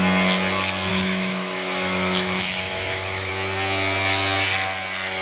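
Electric polishing machine running with a steady motor hum while its spinning buffer works a silvered daguerreotype plate, a higher hiss swelling about every two seconds. The sound cuts off suddenly near the end.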